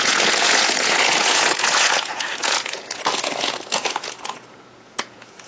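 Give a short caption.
Packaging being handled.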